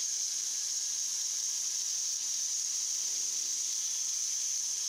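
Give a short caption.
Automated H-beam welding machine running as its torches weld along the plate joint: a loud, steady high-pitched hiss over a low hum, with no let-up.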